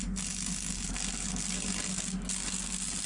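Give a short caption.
Stick (manual metal arc) welding.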